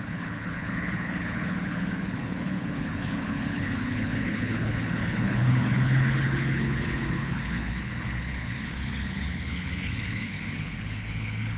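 Fire engine's engine running as it drives past and away, loudest about halfway through, then easing off.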